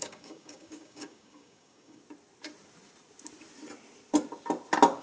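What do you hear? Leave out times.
Small metal front-axle parts of a toy car being handled and fitted by hand, with a small screwdriver on a screw: faint clicks and light taps of metal on metal and on a wooden bench.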